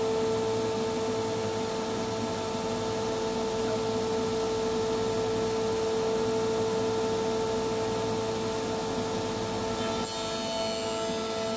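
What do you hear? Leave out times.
QMB620AT four-sided planer running and planing wood boards: a steady, loud whine from the spinning cutter heads, with several held tones over a rough cutting noise.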